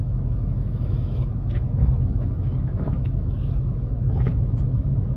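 Hard plastic float scraping and smoothing wet acrylic stucco finish on a foam board's edges, a few faint short scrapes over a steady low rumble.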